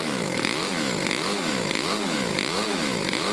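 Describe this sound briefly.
OS FS-40s single-cylinder four-stroke glow model engine, bored out to 8.3 cc and fitted with larger valves and a ported head, running steadily at high speed on its first run in this form.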